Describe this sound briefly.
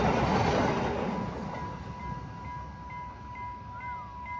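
Passenger train passing close by at a level crossing.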